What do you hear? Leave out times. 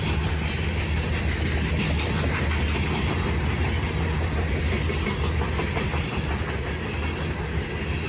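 Freight train of covered grain hopper cars rolling past at speed: a steady, loud rumble of steel wheels on the rails, with a few sharp clicks.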